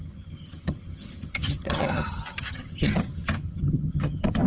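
A string of knocks, clicks and clattering rattles from a just-caught bass being handled and laid on a measuring board, busiest in the last two seconds.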